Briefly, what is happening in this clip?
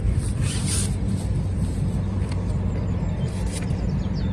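Light clicks and scrapes of a carbon fishing pole being handled and slid over its roller.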